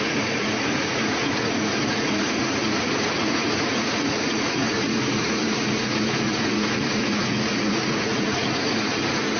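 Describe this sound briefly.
Fully automatic two-colour double-embossing napkin making machine running steadily: an even, continuous mechanical noise with a steady low hum.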